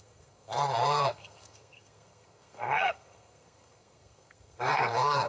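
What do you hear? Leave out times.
Domestic geese honking.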